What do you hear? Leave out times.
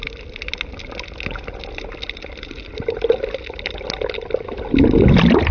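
Water sounds picked up by a camera underwater: a bed of fine crackling.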